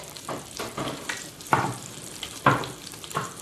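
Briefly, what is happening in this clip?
Floured cod fillet frying in foaming butter and olive oil in a pan.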